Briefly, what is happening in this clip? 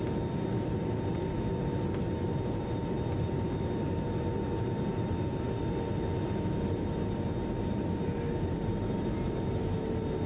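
Cabin noise inside an Airbus A320 on descent and final approach.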